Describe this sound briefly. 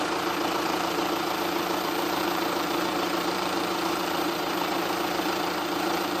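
Steady engine idle from a John Deere 310SE backhoe and a pickup truck running side by side, an even drone that does not change.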